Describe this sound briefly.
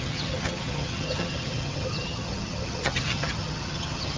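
Spoon and fork clicking lightly against a metal tray of rice noodles a few times while stirring and lifting them, over a steady low rumble.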